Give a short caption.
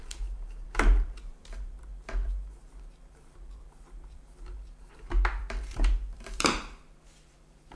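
Power drill boring holes through a plywood tabletop.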